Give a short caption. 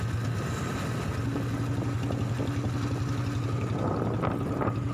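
Royal Enfield Bullet's single-cylinder engine idling at low rpm with its steady, even 'dug dug' beat.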